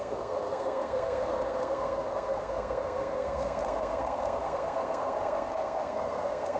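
Timken-type oil wear tester running: its motor spins a steel test roller against a block bathed in engine oil with Liqui Moly Ceratec additive, a steady grinding whir as the oil warms up for the load test.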